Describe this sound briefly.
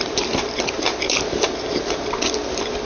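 A person biting into and chewing a toasted Subway sandwich close to the microphone, with many small, irregular clicks of bread and mouth throughout.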